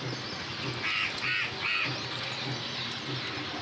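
A bird calling three times in quick succession, a little over half a second in.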